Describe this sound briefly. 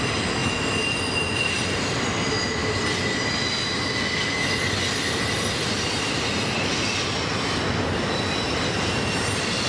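Union Pacific double-stack intermodal freight train rolling across a steel truss bridge: a steady rumble of wheels on rail, with thin high wheel squeals that come and go.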